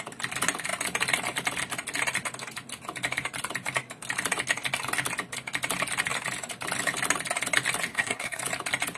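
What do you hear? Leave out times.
Typing on a Unitek K-258 mechanical keyboard with Matias Click switches, clicky Alps-style keys: a fast, continuous run of key clicks.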